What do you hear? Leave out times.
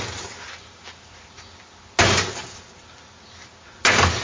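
An axe striking a refrigerator.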